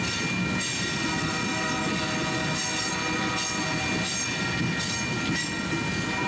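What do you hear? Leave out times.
Coal hopper cars rolling past at a grade crossing: a steady rumble of steel wheels on the rails.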